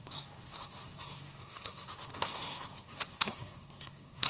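Hands turning a page of a hardcover picture book: paper rustling and sliding, then a few sharp taps and clicks of the page and cover, over a steady low hum.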